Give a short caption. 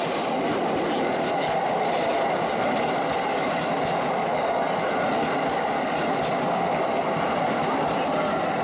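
A JR East 211-series electric train runs past along the platform, its wheels clattering over the rail joints in a steady, loud rumble.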